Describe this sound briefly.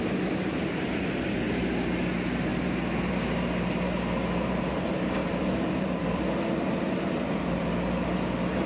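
JCB backhoe loader's diesel engine running steadily at a constant pitch, heard from close by.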